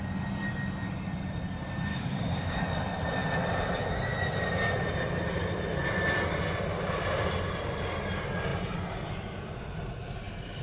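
Twin jet engines of a Boeing 767 freighter on landing approach: a steady low rumble under a high whine that slowly falls in pitch, growing louder toward the middle and easing off near the end.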